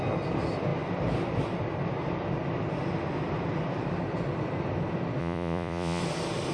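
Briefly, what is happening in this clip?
SEPTA Broad Street Line subway train heard from inside the car, a steady rumble of running noise.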